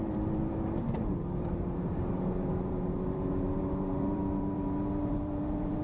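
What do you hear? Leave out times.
Tuned Peugeot RCZ's 1.6 THP turbocharged four-cylinder engine, with hybrid turbo and remap, heard from inside the cabin: held revving at a standstill.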